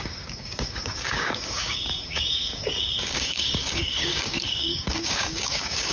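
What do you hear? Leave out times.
Footsteps and rustling through forest undergrowth, over a steady high insect whine.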